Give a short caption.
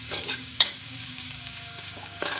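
Spatula scraping and tapping against a wok while sliced shallots and garlic sizzle in a little oil, the aromatics being fried until fragrant.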